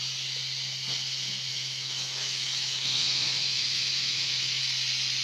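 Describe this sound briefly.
Pen-style tattoo machine running steadily, a low hum under a constant hiss, with scattered soft clicks and rubs from gloved hands and a paper towel wiping the skin.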